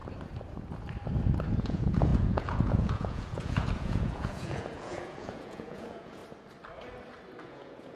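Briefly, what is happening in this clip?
Running footsteps on a concrete floor with kit rattling, as a player runs carrying a camera.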